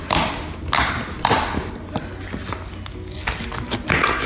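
Red butter slime being poked and squished by fingers, giving sharp pops: three loud ones in the first second and a half, then softer clicks and a small cluster near the end.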